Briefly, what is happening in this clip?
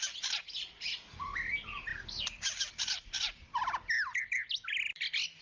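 White-rumped shama (murai batu) giving harsh, fast rattling churrs mixed with sharp, rapid whistled notes that rise and fall: the aggressive 'kretekan' and 'tembakan' calls of an agitated fighting male.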